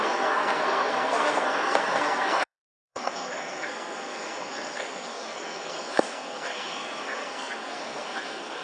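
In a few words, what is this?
forest ambience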